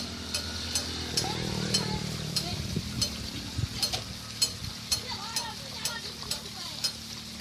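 Wooden Persian wheel water lift turning at a well, giving a steady clack about twice a second over a continuous hiss of running water.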